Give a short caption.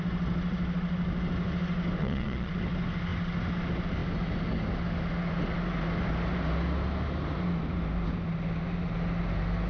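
Heavy truck diesel engine running with a steady drone.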